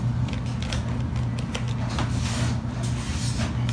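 Small screwdriver turning screws out of a plastic laptop case, making light scraping and scattered small clicks over a steady low hum.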